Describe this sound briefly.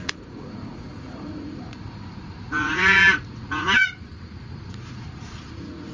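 Geese honking.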